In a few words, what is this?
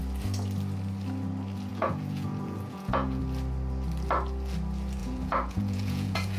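knife chopping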